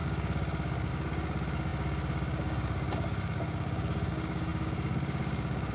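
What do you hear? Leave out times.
Small 3.5 hp gasoline engine running steadily, driving a small boat under way, with a fast, even firing beat.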